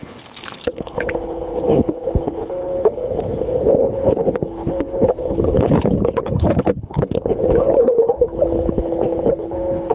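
A camera going from the water's surface down under water: a brief airy splash in the first second, then muffled underwater sloshing with many knocks against the camera. A steady hum comes and goes in long stretches.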